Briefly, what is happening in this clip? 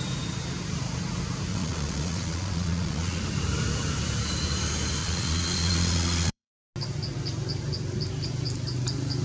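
Outdoor ambience under a steady low rumble.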